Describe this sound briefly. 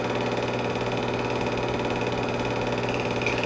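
Film projector running steadily: an even motor and film-transport whir with a high whine and a few faint clicks.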